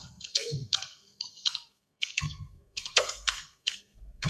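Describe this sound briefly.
Computer keyboard typing and clicking in quick, irregular clusters, fairly faint.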